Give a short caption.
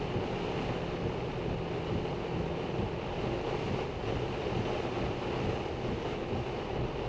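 Heavy rain and wind beating on a car, heard from inside the car as a steady, dense rush, with the low hum of the car's engine underneath.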